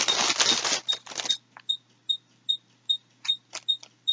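Crinkling and rustling as yarn and its packaging are handled, ending a little under one and a half seconds in, with a few sharp clicks after. Then a faint, high beep repeats about two and a half times a second.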